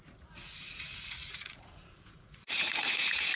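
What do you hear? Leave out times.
Aerosol spray-paint can spraying a wooden board.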